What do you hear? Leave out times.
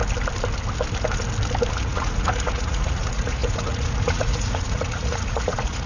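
Water trickling and pouring steadily into a small pond, with many small irregular splashes over a low steady rumble.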